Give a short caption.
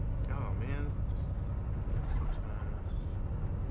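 Steady low drone of a Kenworth T680 semi truck's engine and road noise, heard from inside the cab while cruising at highway speed.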